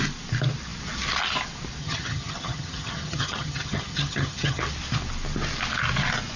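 A hand mixing and squeezing crumbly rice-flour dough, wet with jaggery syrup and thick coconut milk, in a bowl. The sound is irregular short squishes and crunches of the damp flour.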